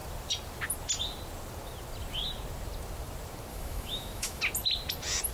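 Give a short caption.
Small songbirds chirping and calling, many short high chirps and trills in clusters, over a faint steady background hiss.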